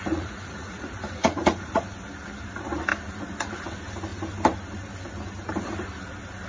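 Onions and tomatoes sautéing in an aluminium kadai, stirred and scraped with a metal slotted spoon: a steady sizzle of frying with a few sharp clinks of the spoon against the pan.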